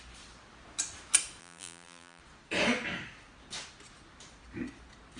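A paintbrush tapping and scrubbing on a canvas board and paper palette at an easel. There are two sharp clicks about a second in, a short louder rasp near the middle, and a few softer knocks later.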